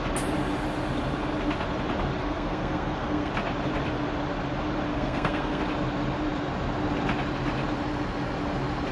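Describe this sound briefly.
Class 172 Turbostar diesel multiple unit running along the line: a steady diesel engine note over the rumble of the wheels, with light irregular clicks over the rail joints.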